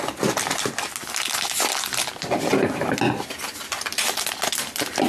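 Crinkling of the shiny plastic wrapper of a Shopkins blind-basket pack as it is handled and cut open with scissors: irregular crackles with a few sharper clicks.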